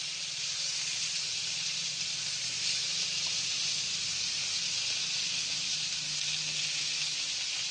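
Chicken pieces frying in oil in a nonstick frying pan: a steady, even sizzle as the pieces start to roast.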